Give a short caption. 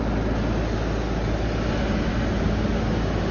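Outdoor unit of an Emailair split-system air conditioner running: a steady low hum of compressor and fan under an even whoosh. The unit is running but not cooling properly, with a faulty Schrader valve on its refrigerant service port.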